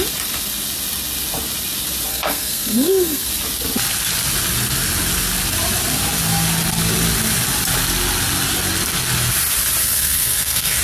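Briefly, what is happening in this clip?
Thick strips of pork belly sizzling steadily on a hot ridged grill plate over a portable gas burner, with a few light clicks.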